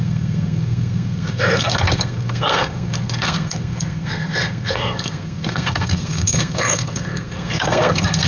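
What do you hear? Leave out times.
French bulldog snuffling and pawing at the base of a pipe, sniffing out a mouse hidden behind it, with metallic jangling from her studded collar in irregular bursts. A faint steady low hum runs underneath.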